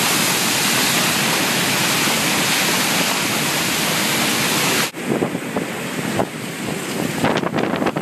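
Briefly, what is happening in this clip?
Floodwater pouring over Scrivener Dam's fish-belly flap gates into the Molonglo River, a steady heavy roar of falling water.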